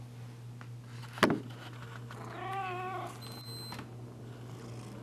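Bengal cat meowing once, a wavering call lasting under a second, shortly after a sharp thump. A faint, steady high-pitched beep follows near the end.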